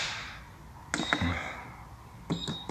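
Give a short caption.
Keypad of an ERO glue-application controller being pressed.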